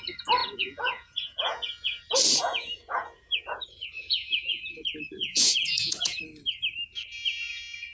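A small songbird singing a long run of short chirps, a few notes a second, ending in a held note near the end. Two sharp clicks cut in, about two and a half and five and a half seconds in.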